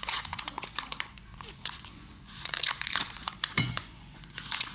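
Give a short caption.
Plastic wafer wrapper crinkling and rustling in clusters as it is torn open by hand.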